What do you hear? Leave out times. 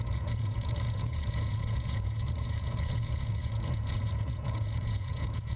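Steady low rumble of wind buffeting and vibration on a handlebar-mounted GoPro as a cyclocross bike rolls along a narrow gravel path.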